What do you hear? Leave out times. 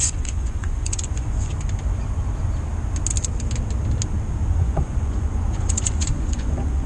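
Hand ratchet clicking in irregular short runs as bolts on the crankshaft rear oil seal housing are tightened, with a few light metal clinks from the socket and tools, over a low steady background rumble.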